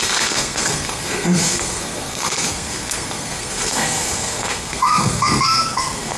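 Puppies whimpering: about four short, high squeaks in quick succession about five seconds in, after scattered faint scratching and rustling as the puppies crawl about.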